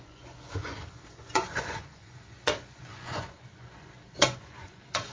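Wooden spatula stirring and scraping fried rice and chicken around a stainless steel pot, in a series of short strokes at irregular intervals.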